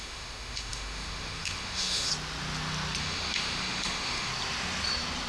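Close mouth sounds of a man eating rice and fish with his fingers: chewing with a few sharp smacking clicks scattered through, over a steady low hum.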